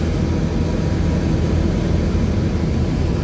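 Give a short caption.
Cabin sound of a PAZ 320414 city bus under way: a steady low engine and road rumble.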